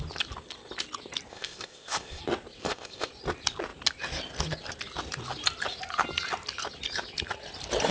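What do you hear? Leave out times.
Close-up eating noises of people chewing rice khichdi eaten by hand: wet lip smacks and small mouth clicks in a quick, irregular run.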